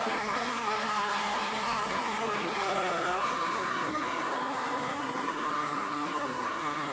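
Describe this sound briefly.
Rotax Max kart engine, a 125cc single-cylinder two-stroke, at racing speed, recorded close up from a phone mounted on the kart. Its revs fall as the kart slows into corners and climb again on the straights, several times over.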